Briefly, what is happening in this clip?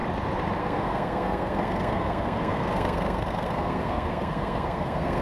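Go-kart engine heard from on board, running hard with its pitch repeatedly rising and falling as the throttle is opened and lifted around the track.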